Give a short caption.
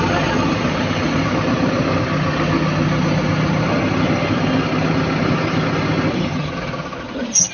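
JCB 4DX backhoe loader's diesel engine running steadily at low revs with a low hum.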